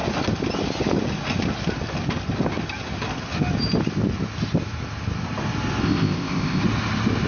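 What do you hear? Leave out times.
Komatsu excavator's 8.3-litre six-cylinder turbo diesel running at a steady speed, with heavy wind buffeting the microphone in uneven gusts.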